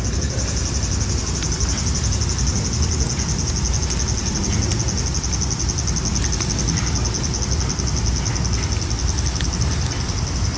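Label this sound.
insects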